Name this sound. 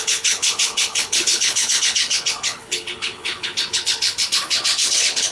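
java sparrow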